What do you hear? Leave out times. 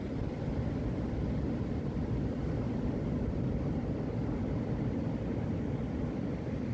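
Surf breaking on a sandy beach.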